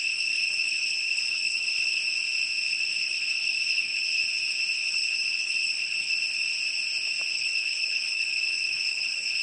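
Cicadas singing: one steady, unbroken high-pitched drone.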